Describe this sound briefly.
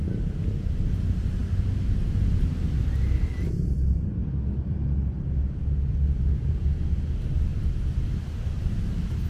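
Outdoor street ambience.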